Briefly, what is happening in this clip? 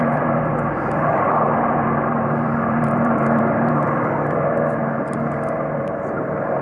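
Twin-engine amphibious water bomber of the Canadair type under full power, a steady propeller-engine drone as it climbs away after scooping water.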